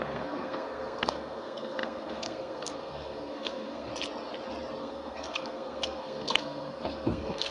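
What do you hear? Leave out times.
Close mouth sounds of a person chewing rice and curry eaten by hand: many small, irregular wet clicks and smacks, faint, over a low steady hum.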